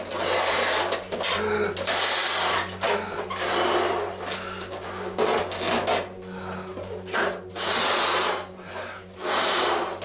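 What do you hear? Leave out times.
Latex balloons being inflated by mouth and knotted together in pairs: the rubber squeaks and rubs against itself, with clicks as it is handled.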